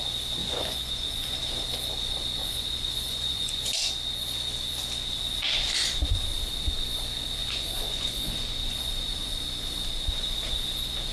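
Night crickets chirring: one steady high-pitched trill, with a fainter, higher chirp repeating about twice a second. A few sharp clicks cut in, about three and a half and five and a half seconds in, with some low thumps just after the second.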